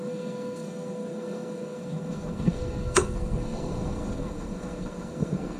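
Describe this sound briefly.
Steady hum of machinery running in a yacht's engine room, with a constant mid-pitched whine.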